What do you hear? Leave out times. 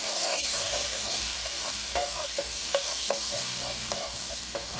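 Shallots and minced garlic sizzling in hot olive oil in a frying pan.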